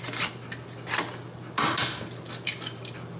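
Raw eggs being cracked on a pan and their shells broken open by hand: a series of short, sharp cracks and clicks, the loudest a close pair about one and a half seconds in.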